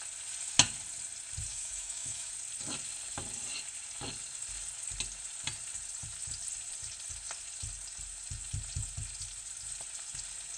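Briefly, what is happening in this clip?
Chopped red onion and garlic sizzling in olive oil in a small frying pan, with a steady hiss. A metal fork stirring them clicks and scrapes against the pan, with a few sharper clicks along the way.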